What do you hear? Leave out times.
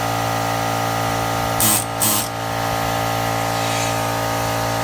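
Pneumatic gasket scraper triggered in many short bursts of hissing air, knocking old gasket material off the Ford 302 V8 block's water pump mounting face.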